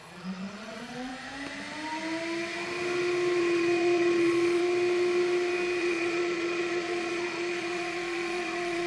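Spindle motor of a MillStep PAX6050V2 CNC milling machine spinning up: a rising whine that climbs for about three seconds, then holds a steady pitch.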